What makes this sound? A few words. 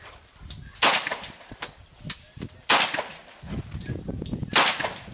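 handgun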